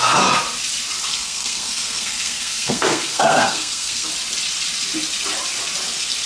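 A man's breathy, pained groans as his mouth burns from spicy food: one near the start and two more around two and a half seconds in, over a steady background hiss.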